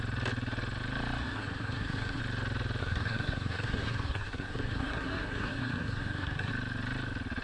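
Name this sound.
motorcycle engine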